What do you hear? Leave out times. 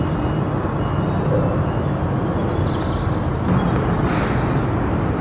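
Outdoor ambience.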